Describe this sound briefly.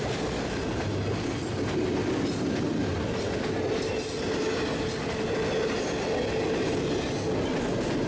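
Double-stack intermodal freight cars rolling past: a steady rumble of steel wheels on rail, with scattered clicks as wheels cross rail joints and a steady ringing tone from the wheels and rails.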